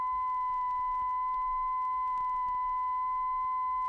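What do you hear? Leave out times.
Steady single-pitch test tone played from a vinyl test record, with fainter overtones above it, the reference tone for checking channel identification and separation between the stereo channels.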